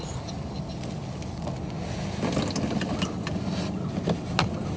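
Light clicks and plastic taps as a 6.7 Cummins oil filter cartridge is handled and pulled free of its plastic housing cap, over a steady low hum that gets a little stronger about halfway through.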